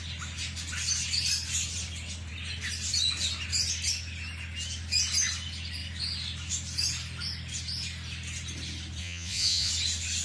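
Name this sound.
duckling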